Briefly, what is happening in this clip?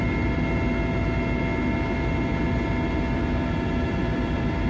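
Helicopter in cruising flight heard from inside the cabin: a loud steady drone of engine and rotor, with several constant whining tones above it.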